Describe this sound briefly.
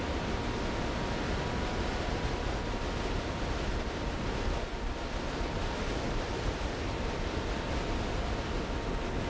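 Wind rushing over a camera carried on a small aircraft in flight, with the steady whine of its motor underneath.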